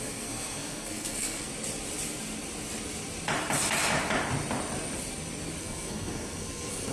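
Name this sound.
bread rack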